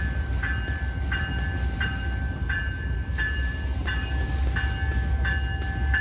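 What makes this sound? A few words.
crossing bell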